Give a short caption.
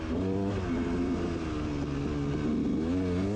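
Dirt bike engine on a trail ride, revving up and down again and again as the throttle is opened and closed.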